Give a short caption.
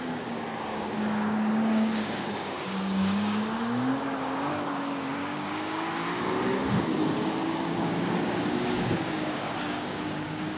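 Ferrari F80's twin-turbo V6 running with the revs sweeping.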